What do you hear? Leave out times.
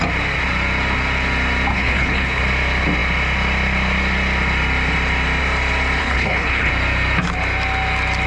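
An engine running steadily as firewood is split on a log splitter.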